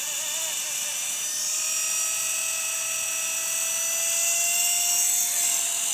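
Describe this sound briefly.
Blade SR electric radio-controlled helicopter spooling up.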